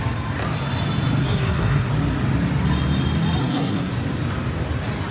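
Steady low rumble of street traffic from the road outside the café.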